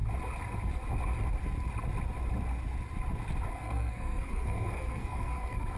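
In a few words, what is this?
sailboat wind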